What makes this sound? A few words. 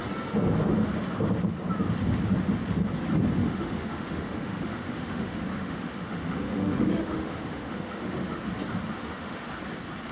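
thunderstorm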